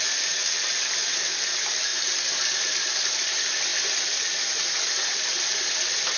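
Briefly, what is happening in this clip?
Water running steadily into a bathtub, a constant rushing hiss, while a beagle is bathed.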